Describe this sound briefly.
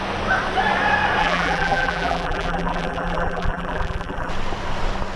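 Steady wash of surf and wind.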